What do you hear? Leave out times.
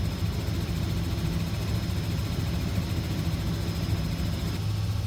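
Small helicopter's engine and rotors heard from inside the cabin in flight.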